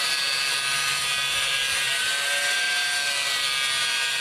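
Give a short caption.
Corded angle grinder running against the steel frame rails of a Chevy P30 motorhome chassis: a steady high whine with grinding noise.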